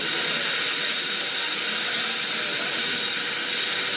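Steady, even hiss of a large exhibition hall's background noise.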